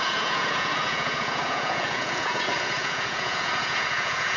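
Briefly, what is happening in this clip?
Small engines of motorized rail speeders (track motor cars) running as several pass one after another along the track, a steady mechanical chatter with a few sharp clicks.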